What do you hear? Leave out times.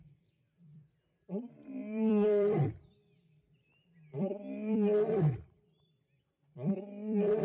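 Male lion roaring.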